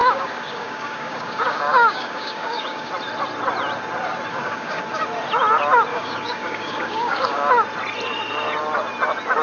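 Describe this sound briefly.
Geese honking.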